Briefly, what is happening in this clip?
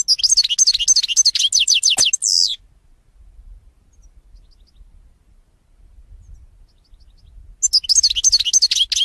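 European goldfinch singing.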